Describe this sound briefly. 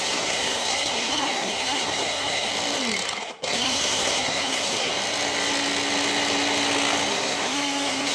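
Ninja Ultra Prep food processor's motor running, its blades churning thick cookie dough in the pitcher.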